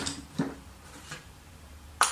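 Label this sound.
paintbrush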